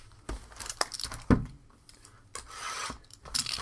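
Trading cards and pack wrappers being handled on a table: a few light clicks, a louder knock about one and a half seconds in, then about a second of crinkling wrapper noise.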